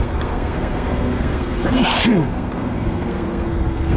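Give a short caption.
Electric scooter ride: wind buffeting the microphone over a steady whine from the scooter's motor.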